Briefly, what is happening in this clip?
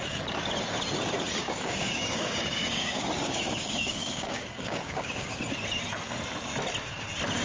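Two radio-controlled monster trucks racing on concrete: their motors whine up and down with the throttle, over tyre noise, with sharp knocks as they run over and land off wooden ramps.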